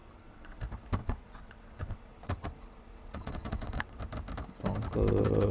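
Computer keyboard typing: scattered key clicks, then a quick run of key presses as text is deleted with repeated Backspace presses. Near the end a louder, steady, low hum comes in for about a second and a half.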